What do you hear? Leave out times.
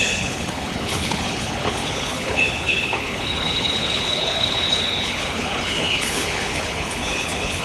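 Steady, loud metro-station rumble heard while riding an escalator, with short high-pitched squeals coming and going, like rail wheels or brakes.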